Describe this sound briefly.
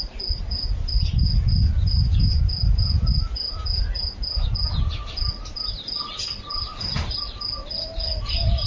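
Crickets chirping in a steady, fast, even high-pitched pulse.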